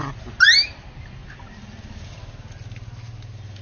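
A puppy gives one short, high-pitched yelp, just after a brief lower sound from the dogs, as the mother dog turns on it while it nurses.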